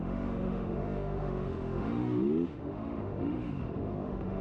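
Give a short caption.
Dirt bike engine running under load while riding a trail, its pitch rising and falling again and again as the throttle opens and closes.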